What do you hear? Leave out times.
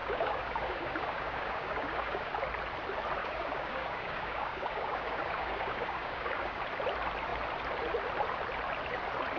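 Mountain stream flowing: a steady rush of running water with small gurgles.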